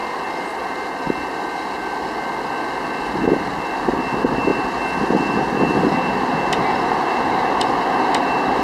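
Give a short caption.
Steady outdoor rumble of a Metra commuter train approaching in the distance along straight track, with a faint continuous high tone.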